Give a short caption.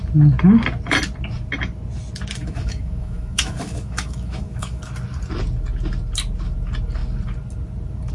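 Close-miked eating sounds: chewing a mouthful of cheeseburger, with many small wet mouth clicks and crunches.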